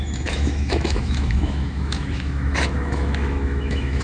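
Footsteps on a muddy, rocky creek bank: a few scattered sharp steps and clicks over a steady low rumble.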